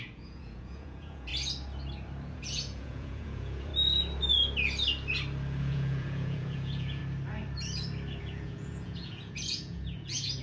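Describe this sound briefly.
Caged oriental magpie-robin (kacer) singing freely: bursts of short, sharp chirping notes with pauses between phrases, over a low steady hum.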